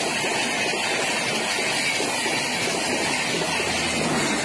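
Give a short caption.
Rajdhani Express LHB coaches passing at full speed: a loud, steady rush of wheels on rail and air, with fast clatter.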